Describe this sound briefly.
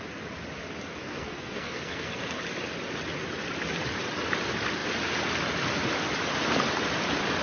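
Steady rush of running water, with a few sudden jumps in level and tone.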